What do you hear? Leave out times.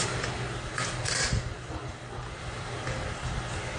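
Small, irregular metallic clicks and light scraping from a hook pick working the pin stack of a Silca lock cylinder under tension, the clicking of pins being lifted and set.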